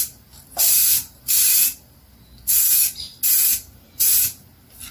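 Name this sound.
spray can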